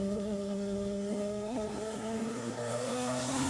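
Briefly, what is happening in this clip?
Stock 1984 Yamaha RD500's 499 cc liquid-cooled V4 two-stroke engine under way. It climbs in pitch under throttle and drops sharply at each upshift, several times, with long falling stretches as the rider rolls off. Wind rush on the microphone swells during the pulls.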